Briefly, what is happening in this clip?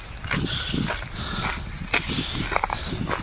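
Heavy, breathy panting of a person climbing a steep dirt trail, with footsteps crunching on dirt and gravel and a steady low rumble.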